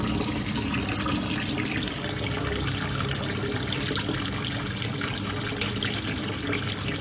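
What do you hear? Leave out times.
Water from a submersible pump's outlet gushing and splashing into a turtle tub, a steady rush of splashing water.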